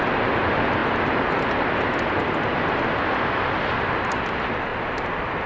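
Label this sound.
wind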